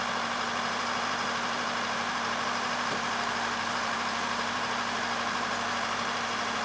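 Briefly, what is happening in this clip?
Kubota ER470 combine harvester running with a steady drone as it works through rice; the level and pitch hold even throughout.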